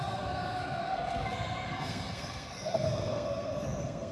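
A basketball being dribbled on a hardwood court, with players' shoes and voices echoing in a large sports hall. A steady tone runs in the background and steps to a slightly lower pitch about three seconds in.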